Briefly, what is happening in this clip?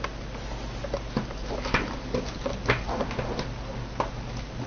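Irregular light clicks and knocks from a small handheld mini PC and the camera being handled and touched, over a steady low electrical hum.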